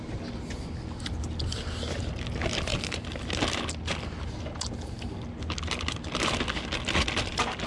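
Plastic zipper storage bag crinkling and crackling in quick irregular clicks as it is pulled open and raw fish fillets are pushed into it.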